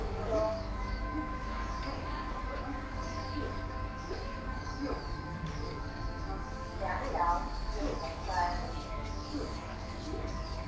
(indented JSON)
{
  "title": "忠烈祠, Hualien City - Morning and sports",
  "date": "2014-08-29 06:41:00",
  "description": "Birdsong, Morning at Park, Many older people are sports and chat\nBinaural recordings",
  "latitude": "23.99",
  "longitude": "121.61",
  "altitude": "22",
  "timezone": "Asia/Taipei"
}